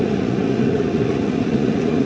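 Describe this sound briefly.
Steady low rumble of background room noise, even and unchanging throughout.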